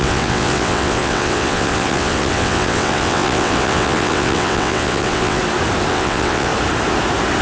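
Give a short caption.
Extremely heavy monsoon rain pouring down: a dense, steady hiss of rainfall that does not let up.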